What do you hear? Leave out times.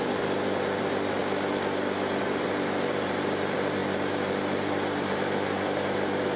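Boat engine running steadily while the boat is under way, with a constant hum and water noise throughout.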